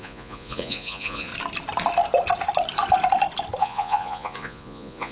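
Wine being poured from a bottle into a glass: a gurgling trickle with a pouring tone that starts about half a second in and stops shortly before the end.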